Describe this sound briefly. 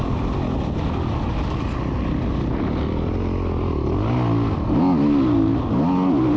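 Honda CRF450 motocross bike's single-cylinder four-stroke engine running hard on track laps, heard close up from the rider's helmet.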